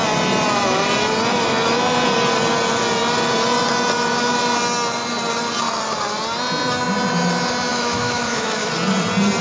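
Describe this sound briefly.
Small electric drive motors of a radio-controlled Steyr model tractor with a front mower whining steadily.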